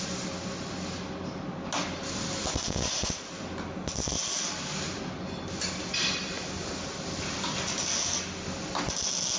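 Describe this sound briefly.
Metal workshop handling noise: irregular clanks, ratcheting clicks and short hissing bursts as a part is set and clamped in a welding fixture, over a steady machine hum.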